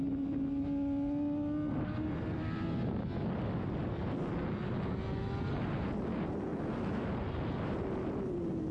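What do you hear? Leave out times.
Inline-four engine of a 2014 Honda CBR1000RR with an aftermarket Two Brothers exhaust, ridden hard around a race track. Its note holds fairly steady with small rises and dips, under heavy wind rush.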